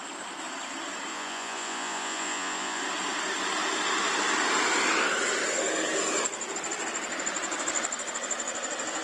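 Loaded Mitsubishi Fuso Canter truck's diesel engine and tyres growing louder as it drives closer, with the engine note falling as it passes about four and a half seconds in. About two-thirds through the sound drops suddenly to a steadier, quieter truck engine.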